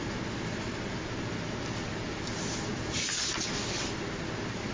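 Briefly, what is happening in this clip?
Steady background hum and hiss, with no speech.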